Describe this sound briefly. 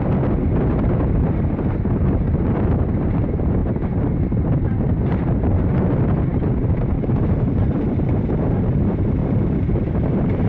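Motorcycle tricycle running steadily at road speed, with heavy wind buffeting on the microphone.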